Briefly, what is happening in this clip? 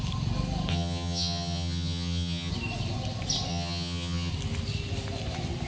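Outdoor background noise: a steady low rumble.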